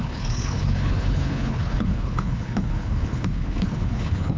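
Busy market street with motor traffic running steadily. From about two seconds in there is a run of short sharp knocks, roughly three a second.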